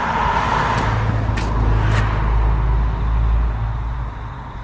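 A car passing along the street, its road noise and low rumble swelling and then fading away about four seconds in.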